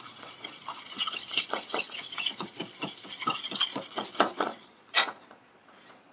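Wire balloon whisk beating an egg and milk custard mixture in a stainless steel bowl, its wires scraping and clinking against the metal in quick, even strokes. The whisking stops about four and a half seconds in, with one last sharper clink.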